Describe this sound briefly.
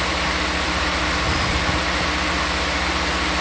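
Steady electrical hum and hiss on the control-room audio feed, with a few faint brief sounds scattered through.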